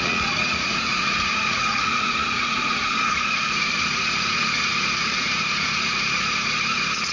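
Motorcycle engine idling steadily, heard from the bike's own camera, with a constant high whine over it.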